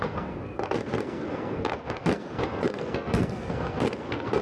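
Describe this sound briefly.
Fireworks going off.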